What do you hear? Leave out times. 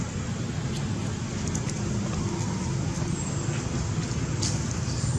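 Steady low rumbling background noise with a few faint clicks over it.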